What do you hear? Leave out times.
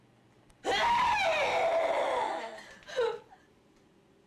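A woman screams: one long, very loud, high scream falling in pitch.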